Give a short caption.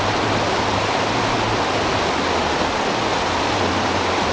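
River water rushing steadily over rapids, a loud even roar with no letup.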